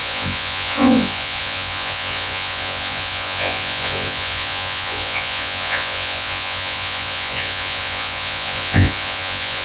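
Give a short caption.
Cutlery clinking against dinner plates now and then.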